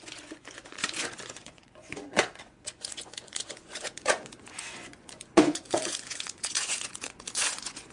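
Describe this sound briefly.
Plastic wrapping crinkling and tearing as a sealed baseball card box is opened, with irregular rustling and a few sharp clicks.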